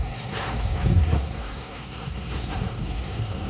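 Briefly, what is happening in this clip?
Outdoor ambience.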